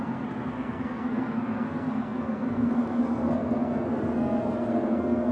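Low, steady droning hum of several held tones, with a higher tone and a deeper one swelling in about halfway through: one of the unexplained groaning 'strange sounds' reported in January 2012.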